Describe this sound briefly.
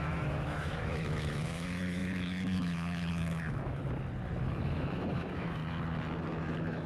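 Dirt bike engine revving up and easing off again and again as the bike is ridden hard through turns on ice; the pitch climbs and drops several times.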